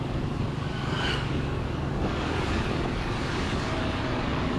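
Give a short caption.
KTM motorcycle engine running under way through town traffic, its note rising and falling with the throttle, under a steady rush of wind on the bike-mounted camera.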